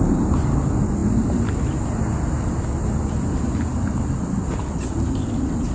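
Steady high-pitched drone of insects in summer woods, with footsteps crunching on a leaf-litter path.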